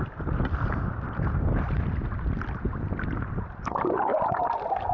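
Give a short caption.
Sea water gurgling and sloshing close to the microphone while snorkeling.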